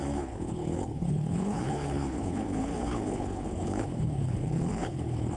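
2006 Yamaha YFZ450 quad's stock single-cylinder four-stroke engine revving hard under a rider's throttle, its pitch rising and falling again and again as the throttle is opened and closed.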